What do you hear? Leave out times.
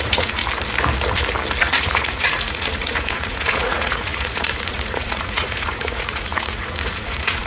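Eggs frying in foaming butter in a carbon steel pan.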